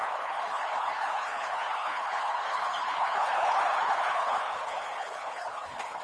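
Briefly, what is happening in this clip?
Steady rushing hiss of ski-jumping skis running down the in-run track.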